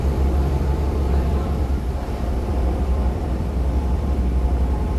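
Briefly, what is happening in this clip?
Ferry's diesel engines running with a steady low drone.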